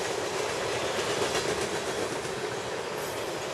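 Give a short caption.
Freight train of ethanol tank cars rolling past, a steady rumble of steel wheels on rail with repeated clacks as the wheels cross the track.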